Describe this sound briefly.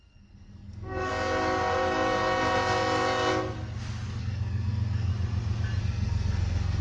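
Diesel freight locomotives led by a Kansas City Southern unit passing close, their engines rumbling as they come up, with the lead unit's multi-note air horn sounding three blasts: long, short, long, the short one the loudest. The rumble eases as the locomotives go by and the cars follow.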